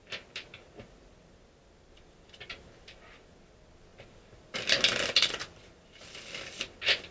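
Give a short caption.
Tarot cards being handled and shuffled.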